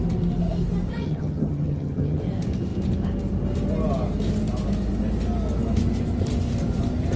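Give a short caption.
Alexander Dennis Enviro400 diesel double-decker bus under way, heard from inside the lower deck.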